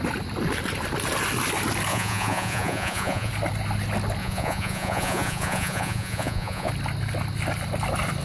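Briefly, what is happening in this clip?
Golden retriever wading and splashing through shallow water, its legs churning the surface in irregular, continuous splashes.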